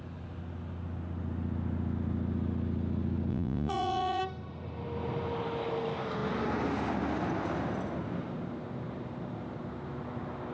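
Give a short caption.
Diesel-electric locomotives of a loaded narrow-gauge coal train working in notch eight up the grade, growing louder as they approach.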